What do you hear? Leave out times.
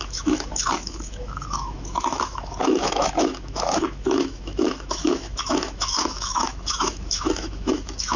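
Close-up crunching of ice cubes being bitten and chewed.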